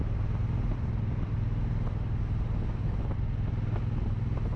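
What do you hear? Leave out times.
2022 Triumph Bobber's 1200 cc parallel-twin, breathing through a DNA filter and exhaling through stock mufflers with a Motone X-pipe, running steadily while the bike cruises on the road.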